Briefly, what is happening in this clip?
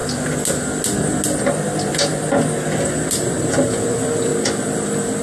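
Utensil stirring and scraping food in a non-stick frying pan, with irregular clicks and clinks of metal on the pan over a low frying sizzle.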